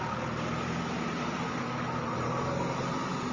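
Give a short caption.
JCB 3DX backhoe loader's diesel engine running steadily.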